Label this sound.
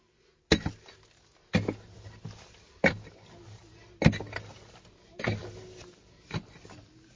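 chopping blows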